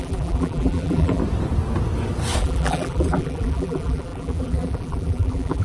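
Honeybees buzzing steadily around an open hive. Over the buzz come a few light knocks and scrapes, about a second in and again around three seconds in, as a plastic hive beetle trap is worked down between tightly packed frames.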